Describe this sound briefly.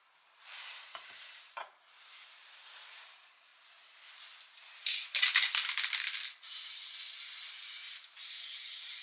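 Aerosol spray-paint can hissing in bursts, short ones early on.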